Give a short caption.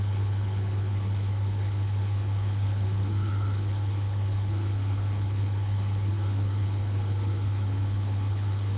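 Steady low electrical hum.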